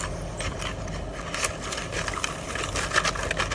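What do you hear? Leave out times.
Close-up mouth sounds of chewing Jack in the Box curly fries: irregular crunches and bites.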